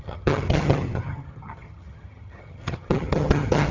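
Boxing gloves slapping into leather focus mitts during pad work: two sharp punches about half a second in, then a quick run of several more near the end.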